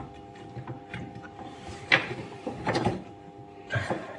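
Light clicks and knocks of hand work on the stripped dashboard frame and wiring of a Toyota Land Cruiser, three short knocks about a second apart, the loudest about two seconds in, over a faint steady hum.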